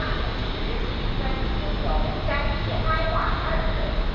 新烏日車站, Wuri District - At the station platform
At the station platform, The train arrives, Walk into the car
Taichung City, Taiwan